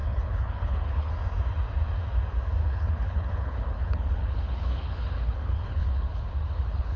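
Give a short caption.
Airbus A380's four jet engines at takeoff power, heard from a distance: a deep, steady rumble with a broad rushing noise on top, slowly growing quieter as the aircraft moves away.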